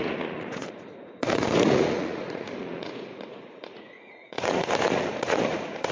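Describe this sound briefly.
Aerial fireworks display: a rapid string of shell bursts.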